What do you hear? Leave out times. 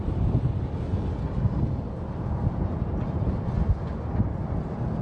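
Covered hopper freight cars rolling slowly past, their steel wheels rumbling steadily on the rails.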